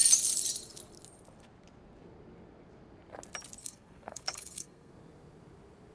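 Plate glass shattering as a body crashes through it, shards tinkling and scattering for about a second and a half. Then two footsteps crunch on broken glass, about three and four seconds in.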